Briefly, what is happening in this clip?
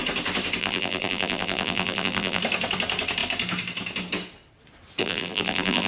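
Robotis Bioloid GP humanoid robot walking: its Dynamixel AX-18A servos whirring and its feet clattering rapidly on the floor. The sound breaks off briefly several times between gait sequences.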